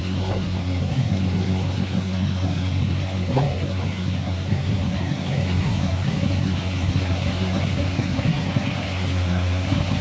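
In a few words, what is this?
excavator engine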